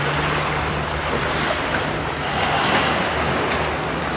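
Sea waves washing up on a sandy beach, the surf swelling a little about halfway through, over a steady low motor hum.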